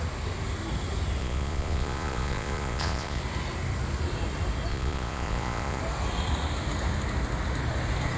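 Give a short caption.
Street ambience: a steady low traffic rumble with voices in the background and a couple of short car-horn toots.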